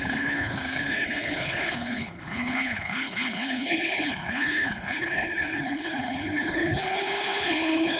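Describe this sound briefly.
HPI Savage 4.6 nitro RC truck's small two-stroke glow engine running hard, its pitch rising and falling over and over as the throttle is opened and eased.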